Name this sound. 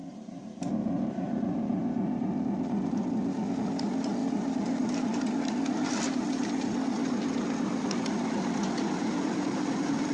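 electric locomotive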